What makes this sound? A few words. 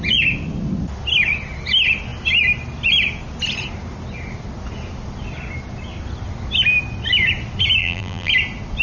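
songbird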